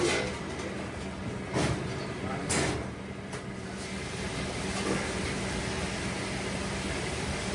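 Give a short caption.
Steady machine hum of a busy commercial kitchen during a rush, with four short sharp knocks.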